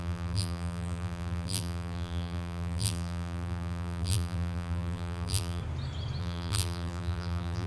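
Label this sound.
rodent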